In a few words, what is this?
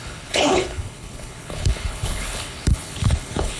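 cat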